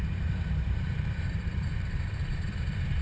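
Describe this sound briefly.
Steady low rumble of wind buffeting a camera mounted on the hood of a slowly driving car.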